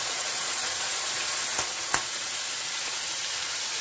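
Raw chicken livers sizzling as they go into very hot oil in a frying pan, a steady hiss, with two sharp taps about two seconds in.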